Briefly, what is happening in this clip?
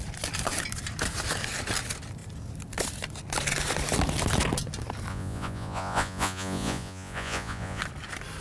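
Plastic packaging being pulled, torn and crumpled off a new bicycle.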